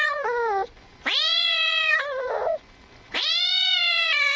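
A domestic cat meowing: a call that falls in pitch as it ends, a second meow about a second in, and a long, drawn-out meow starting past the three-second mark.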